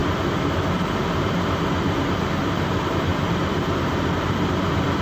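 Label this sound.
boat engine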